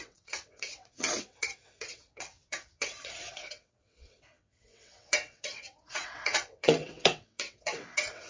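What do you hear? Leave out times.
Metal fork clinking and scraping against a steel plate over and over as noodles are eaten.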